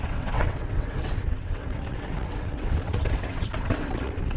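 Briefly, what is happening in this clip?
Mountain bike descending a rocky dirt trail: steady wind buffeting and tyre rumble, with scattered knocks and rattles of the bike over rocks and roots.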